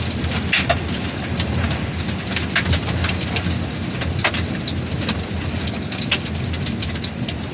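Car tyres rolling over gravel: a steady low rumble with a constant crackle of small stones. Four sharper clicks of stones stand out, the loudest about half a second in.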